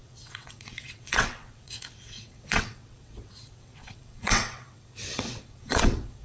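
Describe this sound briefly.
Fingers squishing and poking a thick dish-soap-and-shampoo slime studded with foam beads in a plastic cup. The slime gives about a dozen sharp, wet pops and clicks at irregular intervals, with faint crackling between them.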